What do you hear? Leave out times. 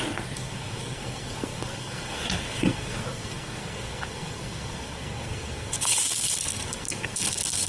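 Soldering iron working a fluxed joint on a wire model truss.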